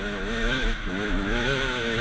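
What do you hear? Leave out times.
KTM 250 enduro dirt bike engine ridden hard on a trail: it revs up again and again as the rider accelerates and shifts, and drops back between bursts into the corners.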